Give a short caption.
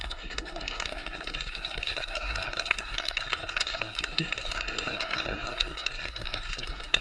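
Underwater sound picked up by a camera beneath the surface: a steady wash of moving water, sprinkled with constant small clicks and crackles. A few low thumps stand out.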